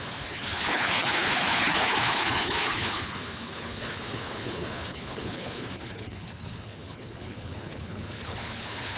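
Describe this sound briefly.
Surf on a beach.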